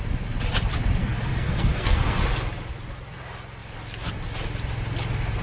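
Wind buffeting the microphone and sea noise on a small fishing boat, over a steady low rumble. The wind swells and fades, with a couple of short knocks.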